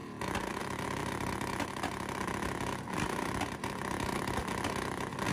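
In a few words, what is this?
car engine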